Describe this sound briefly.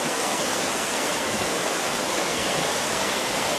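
Shallow river water rushing steadily over rocks and small rapids below a bridge.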